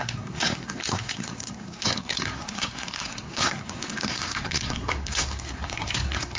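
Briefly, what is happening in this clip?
Hands squishing slime, full of sharp sticky pops and clicks. For most of the stretch it is clear slime packed with foam beads, crackling and crunching densely as fingers press and knead through it; before and after, softer slime gives louder, more spaced-out pops.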